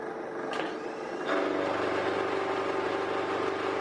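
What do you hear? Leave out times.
Vertical milling machine running in back gear, its gears whining steadily while a half-inch carbide roughing (corn cob) end mill cuts the flange of a steel channel iron.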